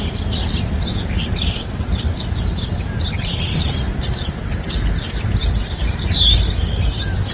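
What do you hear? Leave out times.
A flock of small birds making many short, overlapping chirps as they fly over and settle into a reed bed at dusk, over a steady low rumble.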